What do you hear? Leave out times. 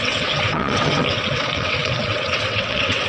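Stuffed green chillies sizzling steadily in shallow oil in a nonstick frying pan. Metal tongs clink and tap against the pan a handful of times as the chillies are turned.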